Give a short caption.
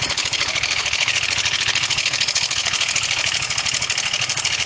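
Yamaha Mio 125 scooter's 125 cc single-cylinder engine running with a fast, even ticking rattle, "teka-teka-teka", which the mechanic traces to a weakened cam chain tensioner letting the cam chain slap.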